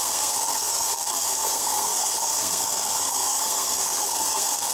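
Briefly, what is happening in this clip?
Spoked wheel spinning at an even speed, a steady mechanical whirring hiss with no change in pace, and a couple of faint ticks.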